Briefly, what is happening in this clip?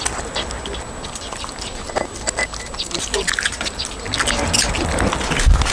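A dog chewing and crunching pieces of vegetable from a small bowl: a long run of small, irregular crunches and clicks.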